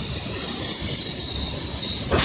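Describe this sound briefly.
Hand-held gas welding torch burning with a steady high hiss, with a few light metallic clinks from the welding fixture.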